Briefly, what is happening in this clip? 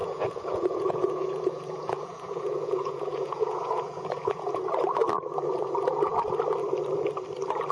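Muffled underwater sound picked up by a submerged camera: a steady droning hum with water noise and a few light knocks.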